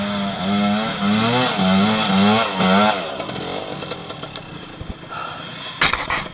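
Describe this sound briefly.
Off-road trail motorbike engine revved hard in repeated bursts.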